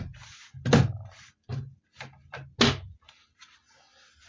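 Fermenter lids being pressed and knocked shut onto the fermenters of fresh mash. It is a run of sharp thumps: three loud ones, at the start, about a second in and near the three-second mark, with lighter knocks between, then a faint rustle.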